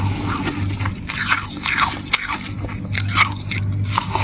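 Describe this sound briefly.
Dry, flaky freezer frost being scraped and crunched: a dense crackling scrape that comes in stretches with brief lulls, over a faint steady low hum.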